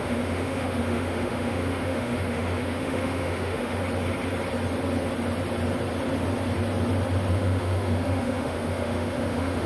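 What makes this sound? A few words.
lathe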